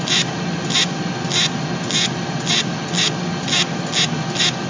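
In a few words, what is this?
MIG welder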